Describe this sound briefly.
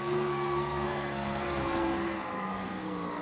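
Engine of a pulling vehicle running hard at high revs, holding a steady pitch through a pull.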